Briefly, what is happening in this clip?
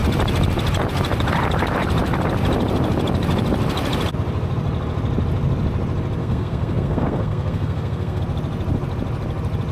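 Tour boat's engine running steadily and loud, close by, with a low, even pitch.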